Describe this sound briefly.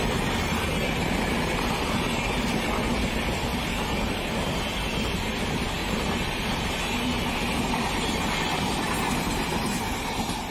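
Red LHB passenger coaches of an express train passing close by at speed: a loud, steady rush of wheels running on the rails.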